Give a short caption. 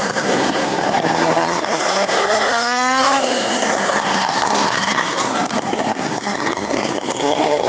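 A string of historic front-engined racing cars driving past one after another on a warm-up lap. Several engines run together, their notes rising and falling as each car passes.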